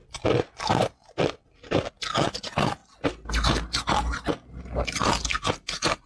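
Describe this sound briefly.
Hard ice being bitten and chewed in the mouth, picked up close by a clip-on microphone: rapid, dense crunching and cracking that goes on almost without a break.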